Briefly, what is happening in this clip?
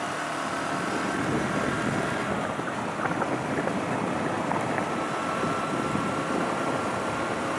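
Road vehicle driving along, heard from on board.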